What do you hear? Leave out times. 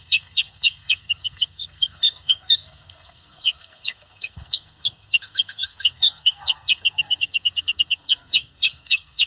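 Black-headed bulbul (kutilang sutra) singing.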